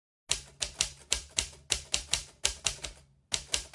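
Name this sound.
typewriter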